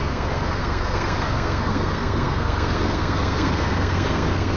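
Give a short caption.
Ocean surf breaking and washing against rocks, with wind rumbling on the microphone.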